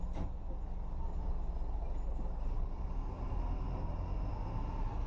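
City bus engine running steadily, heard from the driver's seat inside a Mercedes-Benz bus as it moves in traffic, with one sharp click just under half a second in.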